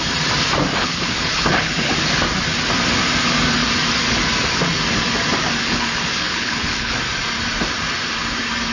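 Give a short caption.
Avonside 0-4-0ST saddle tank locomotive 1340 'Trojan' hissing steam steadily as it draws a coach past.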